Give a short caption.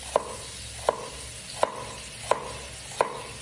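Steel cleaver slicing bitter melon on a round wooden chopping block.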